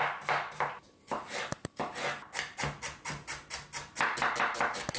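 Chef's knife dicing carrot and parsley root on a wooden cutting board: quick repeated chops, about four to five a second, with a short pause about a second in.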